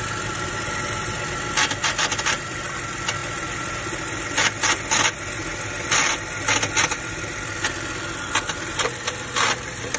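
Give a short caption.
BMW car engine idling steadily, with a high steady whine and irregular sharp clicks over the running. It is an engine noise whose source the owner cannot locate.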